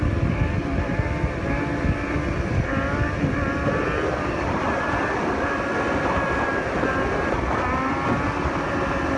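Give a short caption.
Sport motorcycle engines running and revving as the riders hold wheelies, several engine notes rising and falling in pitch over one another. Heavy wind rumble on the microphone of the moving chase vehicle.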